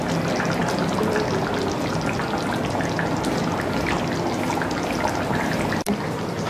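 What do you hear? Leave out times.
Chicken curry simmering in an uncovered clay pot: a steady low sizzle full of small bubbling pops.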